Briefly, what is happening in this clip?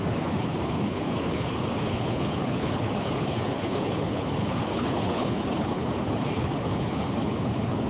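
Stock recording of ocean surf breaking continuously, a steady wash of waves with no single crash standing out.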